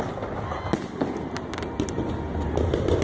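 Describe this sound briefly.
Aerial fireworks going off.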